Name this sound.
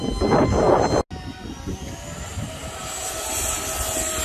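model airplane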